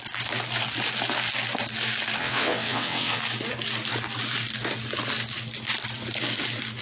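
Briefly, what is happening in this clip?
Plastic bubble wrap being pulled open and crumpled by hand.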